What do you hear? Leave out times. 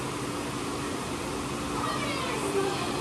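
Steady machine hum with an even background noise, and faint voices now and then.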